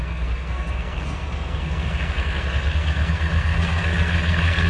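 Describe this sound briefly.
Class 52 'Western' diesel-hydraulic locomotive's twin Maybach V12 engines working under load as it hauls a train toward and past.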